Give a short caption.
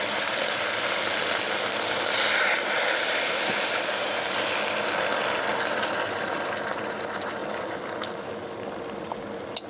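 Instant Pot electric pressure cooker being set up: the lid clanks and knocks shut.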